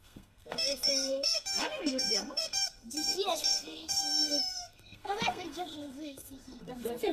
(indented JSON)
{
  "title": "Lucé, France - The child who didn't want to speak to the adults",
  "date": "2017-08-05 17:00:00",
  "description": "We are here into the entrance of the Lucé library. Children use this place as a playful spot. During the long summer holidays, there's nothing to do on the surroundings, especially in Chartres city, despising deeply the poor people living here. It's very different in Lucé as the city is profoundly heedful of this community. In fact, it means the library forms a small paradise for aimless children. These children are accustomed and come every day.\nOn this saturday evening, the library will close in a few time. Chidren play, joke, and discuss with the employees. Four children siblings are especially active and noisy. Rim (it's her first name) is a small child, I give her four years, nothing more. She doesn't want to talk to the adults. When she wants something, she asks her sisters to speak to the adult. As an education, adults refuse to answer her and kindly force her to speak to them. It's difficult for her and she's crying every time.\nIt's a completely improvised recording.",
  "latitude": "48.44",
  "longitude": "1.47",
  "altitude": "157",
  "timezone": "Europe/Paris"
}